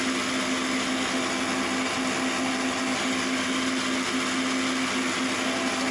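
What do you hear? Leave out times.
Electric stand mixer running at high speed, its whisk whipping eggs and sugar with a steady motor hum.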